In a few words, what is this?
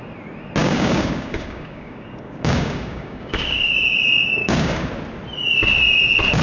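fireworks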